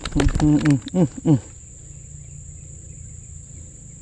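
Steady high-pitched drone of insects, crickets or cicadas, running throughout. In the first second and a half, a few knocks and several short vocal sounds that fall in pitch stand out above it.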